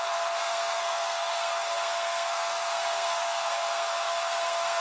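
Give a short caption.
Helicopter in flight, heard from inside the cabin: a loud, steady rush of engine and rotor noise with a constant high whine running through it.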